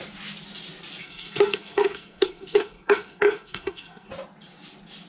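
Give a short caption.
Metal spoon scraping inside a jar and knocking against its rim and the bowl to shake off a creamy dressing.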